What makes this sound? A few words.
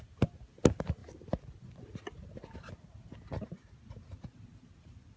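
knocks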